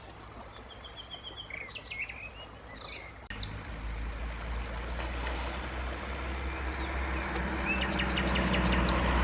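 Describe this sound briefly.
Small birds chirping.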